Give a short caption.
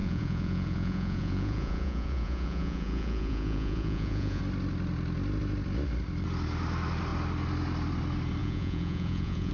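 Superbike engine running as the motorcycle rides off and cruises, its pitch rising and falling gently with the throttle.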